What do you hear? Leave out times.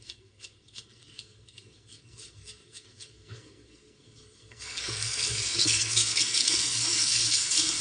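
Tap water running into a bathroom sink as a disposable razor clogged with long beard hair is rinsed out.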